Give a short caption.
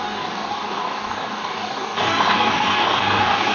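Diesel lorry engine idling steadily; the sound changes abruptly several times where the footage is cut, with one quieter stretch.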